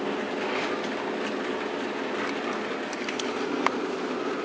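HO-scale model trains running on the layout: a steady electric motor hum with wheels rolling and ticking over the track, and one sharp click about four seconds in.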